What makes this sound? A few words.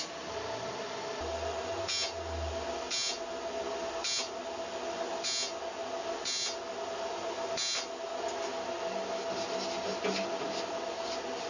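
TIG welder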